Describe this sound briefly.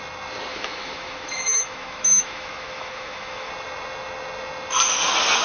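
A few short beeps.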